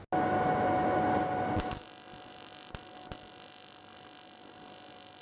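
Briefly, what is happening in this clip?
Parweld XTT212 P inverter's AC TIG arc on 2.5 mm aluminium plate, straight AC at 50 Hz with no pulse at about 43 amps, buzzing steadily as a bead is run along the plate's edge.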